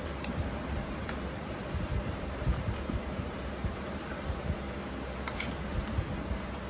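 Eating canned ravioli with a plastic spoon: scattered light clicks and taps of the spoon against the tin can, with chewing, over a steady low hum.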